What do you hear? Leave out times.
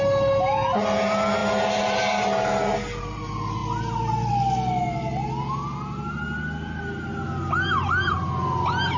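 Fire engine sirens.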